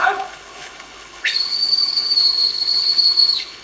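Shepherd's whistle commands to a working border collie: a long, steady, high whistle held for about two seconds, then a short rising whistle near the end. A brief lower call comes just after the start.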